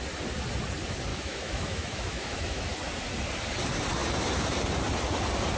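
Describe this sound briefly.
Rough sea surf breaking and washing up a sandy beach, with wind rumbling on the microphone.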